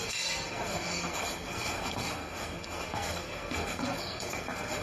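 Hand patting and rubbing oil over soft yeast dough in a plastic tub: a string of soft, uneven pats, with a brief scrape near the start.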